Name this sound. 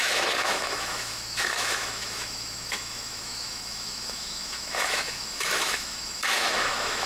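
shovel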